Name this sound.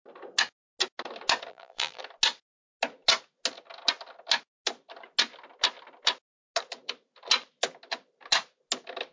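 magnetic balls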